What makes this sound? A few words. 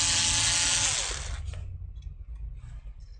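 electric screwdriver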